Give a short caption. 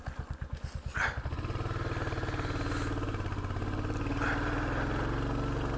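Royal Enfield Hunter 350's single-cylinder engine running steadily under way, its firing strokes making an even pulse.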